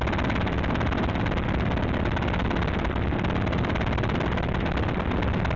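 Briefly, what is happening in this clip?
Robinson piston helicopter in flight, heard from inside the cabin: a loud, steady drone of engine and rotors with a low hum underneath.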